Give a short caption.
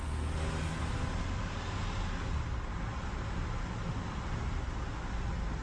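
Open-top Moke car on the move: steady engine and tyre noise under heavy wind rushing over the microphone of a 360 camera held on a pole above the car.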